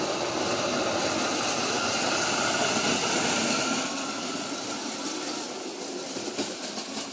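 Wheels of a goitibera, an engineless gravity cart, rolling fast down asphalt: a steady rolling rumble, loudest for the first four seconds and then quieter.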